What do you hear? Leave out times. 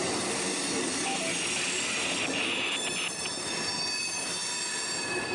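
Railroad cars rolling steadily past, their steel wheels squealing against the rails: several thin, high, held tones over the noise of the passing train.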